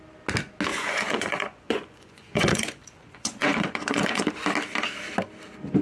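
Close handling noise: a fleece sleeve and hand rubbing and brushing against the phone's microphone, in irregular crackly, scratchy bursts with small sharp clicks and knocks.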